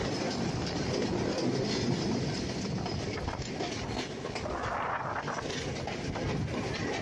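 Passenger train running along the track, heard from on board: a steady rumble with the clatter of its wheels over the rails.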